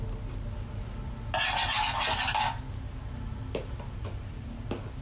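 Wire whisk wet with paint scratching across paper for about a second, starting about one and a half seconds in, with a few faint taps as it is dabbed down.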